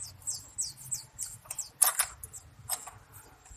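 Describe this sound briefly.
Chickens clucking and calling in the background.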